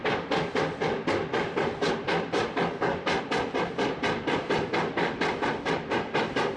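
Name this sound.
steam locomotive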